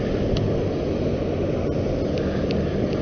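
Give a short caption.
Steady low rumble of wind on the microphone and moving water, with a few faint clicks scattered through.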